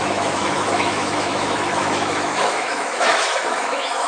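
Oxygen bubbling steadily from a diffuser stone in the water of an aquarium egg incubator, a continuous fizz of rising bubbles. A low hum under it drops away about three seconds in.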